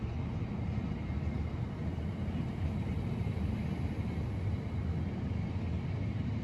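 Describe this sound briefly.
Freightliner Class 66 diesel-electric locomotive passing.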